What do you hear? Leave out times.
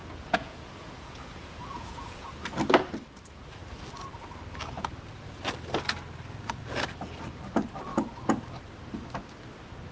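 Old hardened patch material being cracked and torn off a wooden boat hull by hand.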